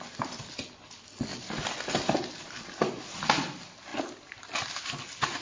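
Cardboard boxes and firecracker packets being handled inside a cardboard carton: scattered light knocks and rustles at an irregular pace.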